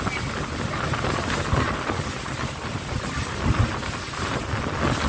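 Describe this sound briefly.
Speedboat underway across open water: a steady rush of engine, hull and water noise, with wind buffeting the microphone in gusty low rumbles.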